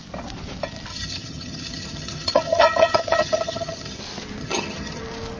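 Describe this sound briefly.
Food sizzling as it fries in a pan over a wood fire.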